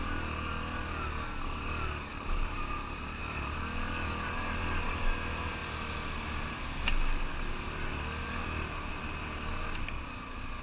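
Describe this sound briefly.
ATV engine running steadily while riding, its pitch wavering slightly with the throttle, with a few short thumps along the way.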